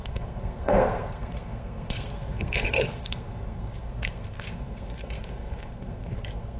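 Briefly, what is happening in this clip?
Hand-shucking oysters: a steel oyster knife prying and scraping at the shells, with irregular clicks and knocks of shell against knife and cutting board.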